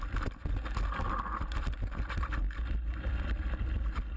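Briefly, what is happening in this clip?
A mountain bike descending rocky dirt singletrack: steady wind rumble on the camera microphone, with constant rattles and knocks from the bike and tyres over the rough trail.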